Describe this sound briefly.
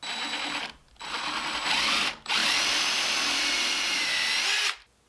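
DeWalt drill boring a small hole, with a tape-flagged bit, into the rim of a black walnut pepper grinder body.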